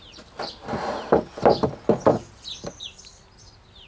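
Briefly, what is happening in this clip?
A bee buzzing steadily among the flowering rugosa rose blooms, with small birds chirping.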